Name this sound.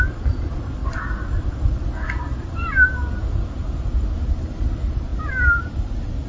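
cat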